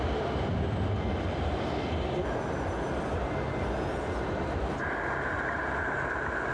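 Radio-controlled model trucks and vehicles running: a steady low mechanical drone over a general noise wash, with a steady high whine that comes in about four and a half seconds in.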